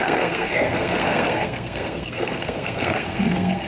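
Rustling and crinkling of paper and plastic packaging as an instruction manual is handled, with a few light clicks about three seconds in.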